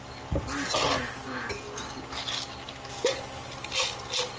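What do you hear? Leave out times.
Feed scoops and plastic feed-bin lids being handled: irregular knocks and clatters.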